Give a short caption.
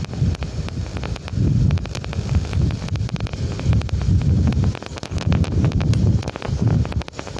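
Wind buffeting the microphone of a motorcycle under way, a loud gusty rumble that eases briefly a few times, with the bike's engine and the road noise beneath it.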